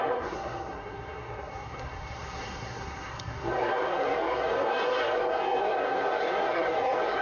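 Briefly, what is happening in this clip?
Freight locomotive's multi-tone air horn: two short blasts.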